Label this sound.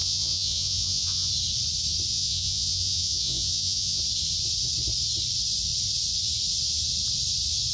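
cicada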